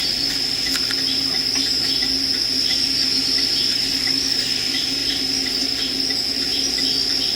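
Late-summer evening insect chorus: a steady, unbroken high-pitched trill of crickets, with another insect chirping regularly about twice a second. A faint low steady hum lies underneath.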